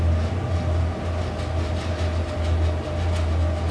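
A steady low hum with a faint hiss over it, with no clear events.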